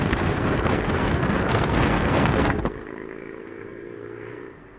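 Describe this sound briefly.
Vehicle engine heard from inside a car cabin, rising in pitch as it accelerates and briefly dropping away at a gear change.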